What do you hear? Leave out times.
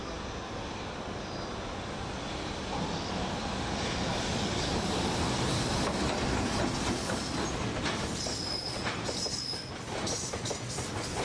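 Freight train of container flat wagons hauled by a JR Freight EF210 electric locomotive rolling through a station. Its wheels clack over the rail joints continuously, with a few brief high wheel squeals.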